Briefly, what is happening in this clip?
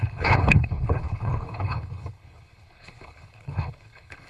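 Kayak paddle strokes splashing in river water at an uneven pace, over a low rumble of wind on the microphone.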